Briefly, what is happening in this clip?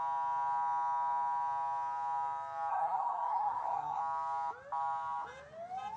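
Police vehicle siren.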